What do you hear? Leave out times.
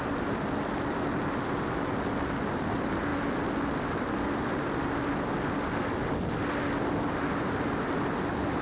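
Model airplane's electric pusher motor and propeller buzzing at steady throttle, one unchanging hum under a dense rush of wind and prop wash. It is heard up close from a camera mounted on the plane.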